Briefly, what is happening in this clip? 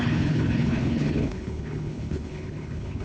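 A motor vehicle engine running steadily.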